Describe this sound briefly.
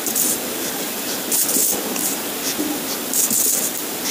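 Felt-tip whiteboard marker drawing short strokes on paper.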